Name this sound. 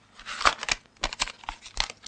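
paper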